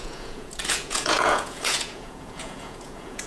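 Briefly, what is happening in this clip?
Aluminium foil crinkling and garlic skins crackling as roasted garlic cloves are pulled from a foil parcel and peeled by hand, in a few short, scattered rustles.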